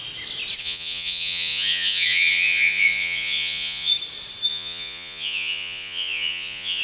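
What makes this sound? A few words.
songbirds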